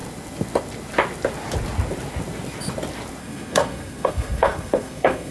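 Wooden spoon stirring wet batter in a mixing bowl, giving irregular light knocks and scrapes against the bowl, a little louder in the second half.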